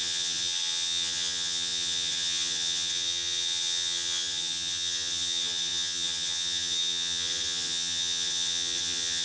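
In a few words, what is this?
drill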